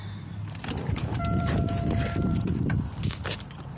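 Rustling, knocking and microphone handling noise as someone climbs out of a parked car with the phone in hand. A steady high tone sounds for about a second and a half midway.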